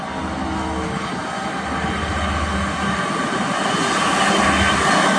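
Diesel locomotives of a Union Pacific intermodal train, led by a GE ES44AC, are approaching. Their engines make a steady drone with a few held tones, growing louder as the train nears.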